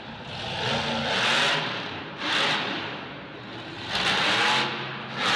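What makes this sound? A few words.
monster truck engine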